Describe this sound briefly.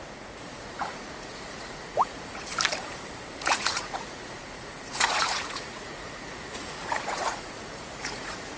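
Irregular splashes and sloshing of shallow lake water, a dozen or so short ones.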